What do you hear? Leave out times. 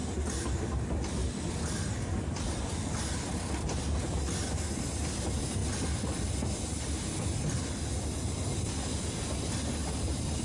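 Saxon narrow-gauge steam train running, its wheels clacking over rail joints above a steady low rumble and hiss.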